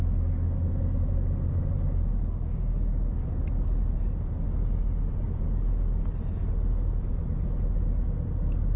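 Steady low drone of a truck's diesel engine and road noise, heard from inside the cab at motorway speed. The deepest part of the engine note eases a little about one and a half seconds in.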